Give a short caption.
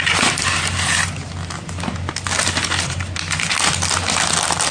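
Cardboard retail box of a phone case being handled and opened.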